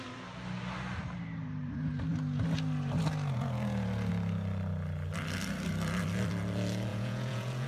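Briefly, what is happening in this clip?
Race car engines at a track.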